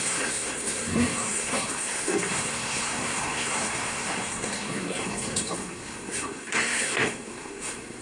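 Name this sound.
kitchen tap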